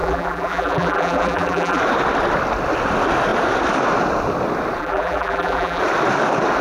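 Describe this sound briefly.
Strong gusty wind buffeting the microphone, rising and falling in gusts, with waves lapping at the water's edge.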